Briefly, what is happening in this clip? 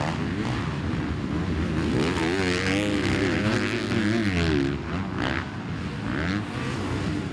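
Honda four-stroke motocross bike engine racing on a dirt track, revving hard and shifting so that its pitch rises and falls again and again. Another bike's engine is heard alongside it.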